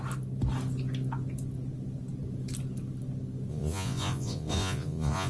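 Thick, creamy pot pie filling being scraped from a pan and spread into a glass baking dish with a silicone spatula: wet squishing and dripping with small scraping ticks. There are two sharp knocks of the utensil against the cookware, about half a second in and, louder, about four and a half seconds in.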